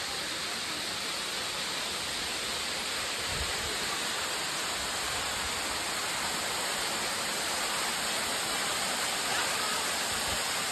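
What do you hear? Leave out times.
Waterfall pouring into a pool, a steady rush of water.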